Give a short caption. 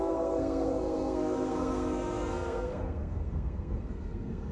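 Union Pacific diesel freight locomotive's air horn sounding in blasts as it passes close by.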